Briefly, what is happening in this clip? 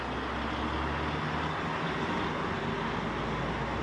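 A Mortec high-speed sectional door opening, with a run of sharp clicks and rattles from its panels and track.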